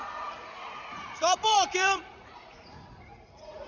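Basketball shoes squeaking on a hardwood gym floor: three short, high squeaks in quick succession about one and a half seconds in.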